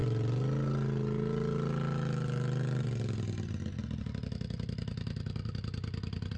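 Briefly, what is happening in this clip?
Polaris RZR Turbo four-seater's turbocharged twin-cylinder engine revving up and down as the machine crawls up and out over rock.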